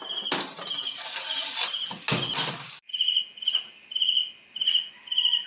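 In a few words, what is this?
cricket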